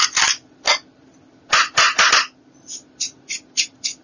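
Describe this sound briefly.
Metal ball-tipped tool scraping and digging pressed powder blush out of its plastic pan: irregular crisp scratches and clicks as the powder crumbles, coming in clusters.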